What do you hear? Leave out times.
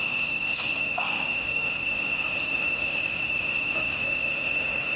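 Insects buzzing in one steady, high-pitched unbroken drone, with a few brief faint sounds on top.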